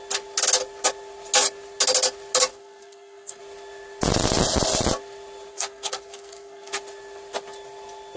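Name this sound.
MIG welder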